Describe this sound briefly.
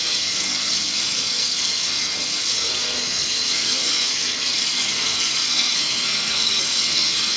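Steady loud factory machinery noise, mostly a high hiss.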